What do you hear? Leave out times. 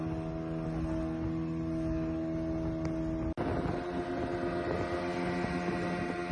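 Twin outboard motors of a speedboat running steadily at high speed, a constant engine drone, with water rushing and splashing against the hull and wind on the microphone.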